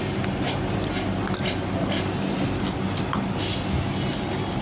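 A few sharp, small metal clicks of a screwdriver and coil jig against the Valkyrie Mini RTA's postless build deck as a coil is secured and the tools are taken away. A steady low hum runs underneath.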